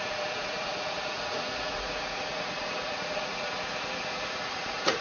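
Stepper motors driving the ball-screw axes of a CNC-converted lathe/mill, a steady whine of several tones over a hiss. A sharp click about five seconds in.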